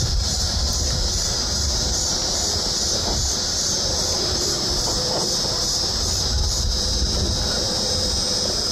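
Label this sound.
insects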